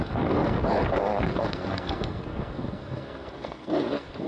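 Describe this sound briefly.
Mini enduro dirt bike engine revving hard and backing off over and over, its pitch climbing and dropping as the rider accelerates and shifts. It is heard close up from the rider's helmet.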